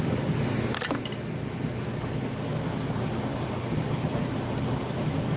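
Steady low background hum and hiss, with a few sharp clicks about half a second in as a plastic squeeze bottle of wood glue is handled.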